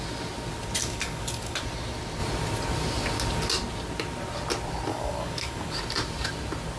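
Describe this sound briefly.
Irregular light clicks and taps of a plastic ink bottle being handled while white ink is poured into a UV printer's ink tank.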